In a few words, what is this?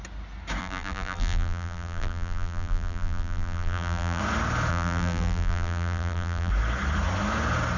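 diesel engine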